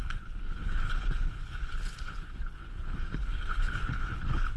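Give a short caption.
Skis sliding and scraping over snow, with wind rushing over the helmet camera's microphone.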